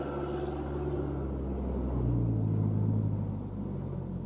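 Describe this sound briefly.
Diesel engines of heavily loaded Mitsubishi Canter trucks working up a rough dirt road.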